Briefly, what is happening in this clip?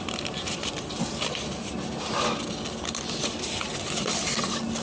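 A sheet of paper being folded and creased by hand.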